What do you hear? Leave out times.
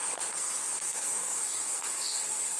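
A steady, high-pitched drone of summer insects, with a few sharp clicks scattered through it.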